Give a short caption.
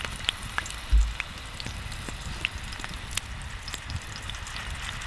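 Minced goose patty sizzling in a cast iron skillet over an open wood fire. Scattered clicks and taps come first as the knife works the raw meat.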